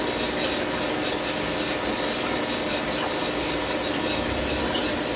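Steady running noise of aquarium equipment: a pump's low hum with a hiss of moving water and air.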